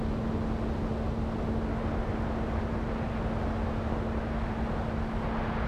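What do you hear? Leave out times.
Steady hum of the Skyhunter's electric pusher motor and propeller at cruise, heard through the onboard camera, under heavy wind rush on the microphone.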